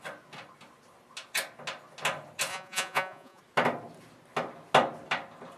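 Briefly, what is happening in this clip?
Irregular sharp metallic clicks and clunks as the blower housing is worked and lined up against the furnace's sheet-metal cabinet.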